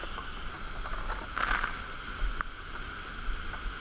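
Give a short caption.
Steady rush of a waterfall and whitewater close by, with a few short sharp knocks on top.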